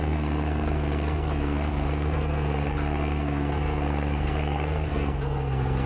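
SUV engine running at steady low revs as it crawls up a rocky off-road trail, its note shifting slightly about five seconds in, with faint scattered clicks over it.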